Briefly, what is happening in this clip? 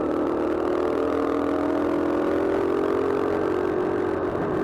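Motorcycle engine running steadily under way, its pitch drifting slowly up and down with road speed.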